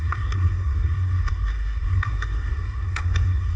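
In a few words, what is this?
switch button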